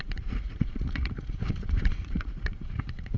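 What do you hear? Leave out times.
Mountain bike ridden along a dirt forest trail, heard from a camera on the bike: wind buffeting the microphone and tyre rumble, with constant rattling clicks from the bike over bumps.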